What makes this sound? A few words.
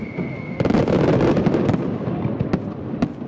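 fireworks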